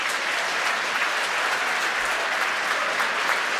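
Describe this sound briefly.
Crowd applauding and cheering steadily.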